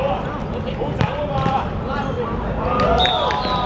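A football struck hard with a single sharp thud about a second in, a shot on goal on a hard court, among players' shouting voices. Near the end a steady high whistle tone sounds as the goal goes in.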